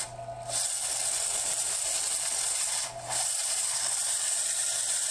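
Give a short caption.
Vertical belt sander running with a one-eighth-inch aluminum bar pressed against the belt, grinding down the bandsaw-cut edge in a steady, hissing grind.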